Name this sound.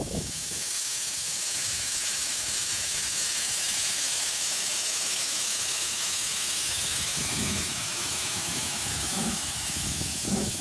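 steam locomotive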